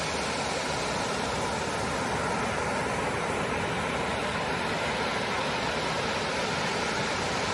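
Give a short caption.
Ocean surf breaking in several lines offshore, a steady, unbroken rush of waves with no single crash standing out.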